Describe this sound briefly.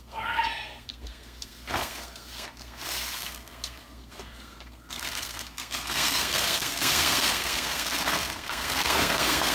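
Plastic wrapping crinkling and rustling as it is handled and crumpled.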